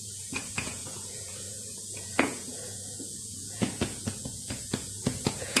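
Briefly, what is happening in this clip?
Soft scattered taps and rubbing from hands and a wooden rolling pin working a round of kesra dough on a cloth towel over a marble counter, over a steady faint hiss.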